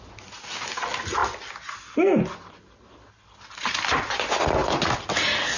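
Paper pages of a picture book rustling and crinkling as the book is handled and a page turned, mostly in the last two seconds. A short vocal sound comes about two seconds in.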